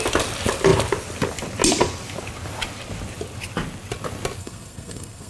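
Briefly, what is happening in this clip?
Cooked peppers and vegetables being scraped with a spoon out of a speckled enamel pot and tipped into a glass blender jar.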